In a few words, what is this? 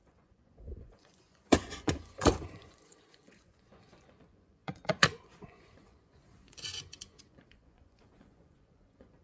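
frying egg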